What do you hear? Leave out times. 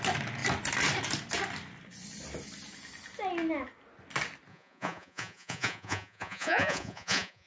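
Beyblade spinning tops clacking and rattling against each other and against a plastic tray: an irregular run of sharp plastic-and-metal clicks and knocks.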